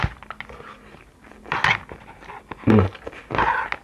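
Eating instant noodles: chopsticks clicking against the tray a few times, with slurping and chewing of a mouthful of noodles.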